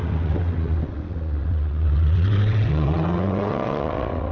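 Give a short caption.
Audi RS6 C7's twin-turbo 4.0 V8 pulling away under throttle.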